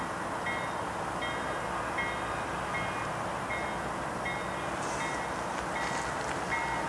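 Railway crossing bell dinging steadily, a little more than once a second, over the low rumble of an approaching Canadian Pacific diesel-hauled train. A few clanks come in the second half, and a steady tone enters near the end.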